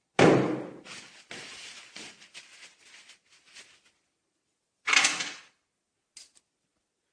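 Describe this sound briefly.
Metal clunks and clicks from the loading lever and weight hook of an oil friction test rig being handled.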